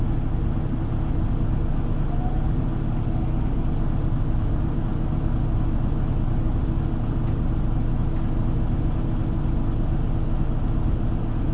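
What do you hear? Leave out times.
Scania OmniLink CL94UB city bus running along the road, heard from inside the passenger cabin.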